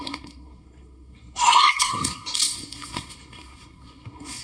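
A dog gives one short, high-pitched yip at a wobbling plastic treat-dispenser toy, then the toy knocks sharply as it is nosed and tips, with a few fainter taps after.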